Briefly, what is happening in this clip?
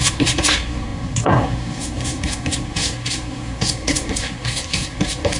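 A pastry brush dabbing and swiping egg wash onto wonton wrappers on parchment paper: a run of short, irregular brushing and paper-rustling sounds.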